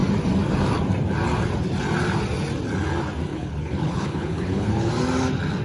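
Several demolition derby cars' engines running and revving together, rising and falling in pitch as the cars accelerate and back up across a dirt arena.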